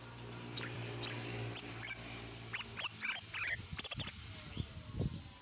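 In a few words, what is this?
sunbird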